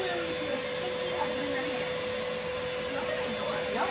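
Spray-tan machine's air blower running steadily: a continuous rushing hiss with one steady tone through it, with faint voices underneath.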